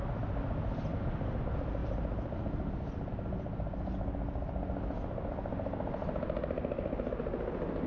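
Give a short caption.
Steady city traffic rumble under an elevated highway.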